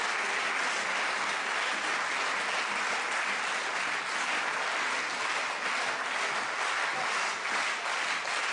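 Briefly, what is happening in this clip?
Theatre audience applauding.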